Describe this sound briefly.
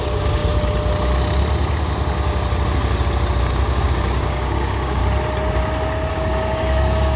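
IMT 539 diesel tractor engine running steadily while pulling an OLT corn planter across a ploughed field.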